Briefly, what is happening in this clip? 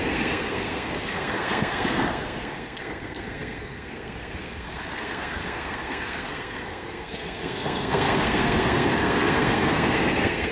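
Ocean surf on a sandy beach.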